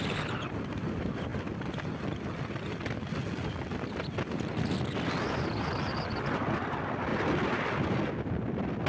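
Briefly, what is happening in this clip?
Strong wind buffeting the microphone, a loud, steady rumbling rush.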